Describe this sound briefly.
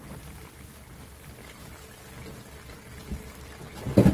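Chicken innards simmering in sauce in a wide metal pan, with a steady low bubbling and a metal spoon stirring.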